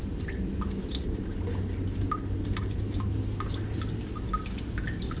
Muzej norosti, Museum des Wahnsinns, courtyard, Trate, Slovenia - rain, old iron drain
Zgornja Velka, Slovenia, 20 June 2015